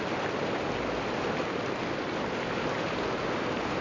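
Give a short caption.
River water rushing with a steady, even noise.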